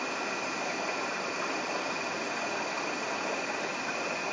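Steady background hiss with a constant high-pitched whine running through it, even and unchanging, like a small machine running.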